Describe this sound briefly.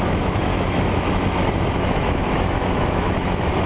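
Racing kart engine under full race load, recorded onboard: the revs climb and fall as the kart accelerates out of corners and lifts or brakes into the next ones.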